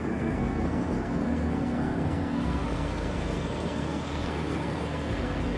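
Steady engine drone of heavy equipment running on the job, the Vactor vacuum truck and the generator that powers the submersible pump, with a low steady hum and no change in pace.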